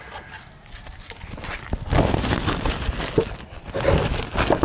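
Woven plastic sack being handled, rustling and crinkling from about one and a half seconds in, with two sharp knocks in the second half.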